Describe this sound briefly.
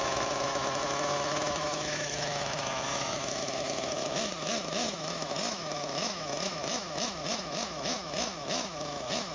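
Nitro RC buggy's glow engine running.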